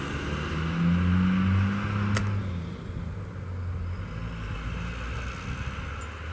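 A single sharp click about two seconds in, as a pressure flaker pops a flake off a stone biface knife. Under it runs a steady low engine-like hum that swells early on.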